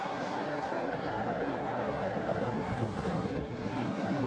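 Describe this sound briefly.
Double-deck regional train passing close by, pushed by a DB class 112 electric locomotive: steady rumble and clatter of wheels on the rails.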